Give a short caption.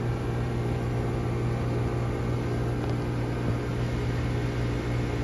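Residential heat pump outdoor units running. First comes the steady rush of air from a condenser fan.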